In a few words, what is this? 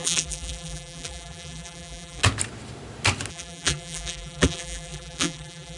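card holder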